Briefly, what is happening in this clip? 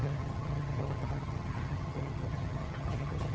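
Cabin noise inside an Alstom NS-16 rubber-tyred metro train running between stations: a steady low rumble with a faint steady whine.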